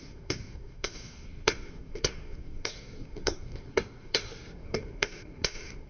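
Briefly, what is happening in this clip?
Small wooden jigsaw puzzle pieces clicking and tapping as they are set down and pressed together on a board.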